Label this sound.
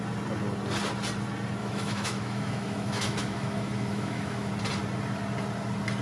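spatula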